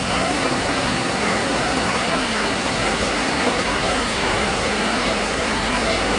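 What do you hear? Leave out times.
Heavy rain pouring steadily onto a puddled yard and roof, a dense even hiss.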